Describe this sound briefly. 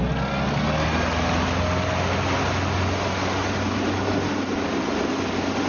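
Motorboat engine opening up at take-off.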